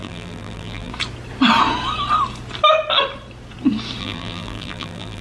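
A person's mouth sounds while eating hot pasta: quiet chewing, a drawn-out hummed sound with a bending pitch about a second in, then two short, sharp mouth noises just after, the loudest moments.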